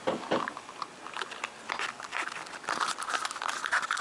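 Clear plastic iPod Shuffle packaging being handled and opened: a run of crinkles and sharp clicks that gets busier over the last second or so.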